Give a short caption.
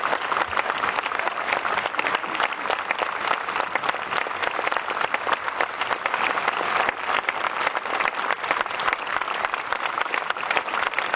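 Audience applause.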